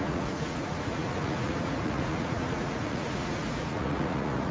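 Steady rushing hiss of high-pressure water jets spraying down onto steel rails.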